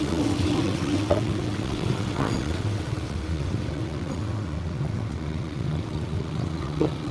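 Road traffic passing on the street below, a steady low engine noise, with a couple of short light clicks about one and a half seconds in and again near the end.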